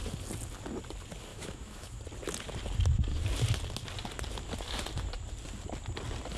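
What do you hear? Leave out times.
Footsteps through dense brush: leaves and twigs rustling and crackling underfoot and against the legs, with scattered snaps, as people walk slowly through undergrowth.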